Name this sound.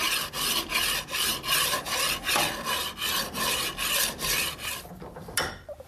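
file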